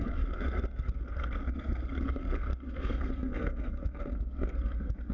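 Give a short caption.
Steady wind buffeting on an action camera mounted on a mountain bike's suspension fork, with the front tyre rumbling over a dirt trail. Frequent short knocks and rattles come through as the fork takes bumps.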